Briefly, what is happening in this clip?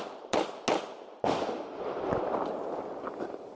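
A pistol fired in quick strings of shots during a timed multigun stage, with short pauses between strings. Some hits leave a brief metallic ring from steel targets. Footsteps crunch on gravel as the shooter moves between shooting positions.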